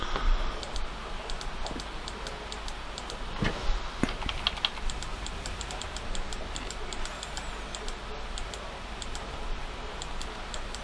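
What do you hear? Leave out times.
Light, irregular clicks and taps of a computer keyboard and mouse, with a steady low hum underneath.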